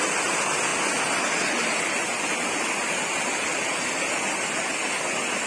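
Small waterfall pouring over rock: a loud, steady rush of falling water close at hand.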